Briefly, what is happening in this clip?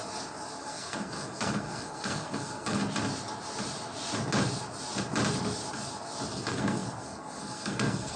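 Whiteboard eraser rubbing across a whiteboard in repeated wiping strokes.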